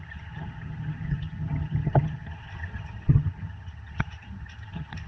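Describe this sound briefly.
Underwater noise heard through a diver's camera housing.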